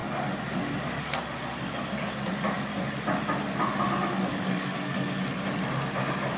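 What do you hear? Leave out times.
Towmotor forklift's engine running steadily as it pushes a heavy ship cradle on wheeled dollies, with many scattered sharp clicks and creaks over it.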